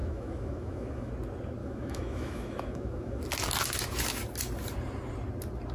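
Plastic shrink-wrap on an LP record jacket crinkling briefly as it is handled and turned, about three and a half seconds in, with a few faint clicks after it over a quiet room background.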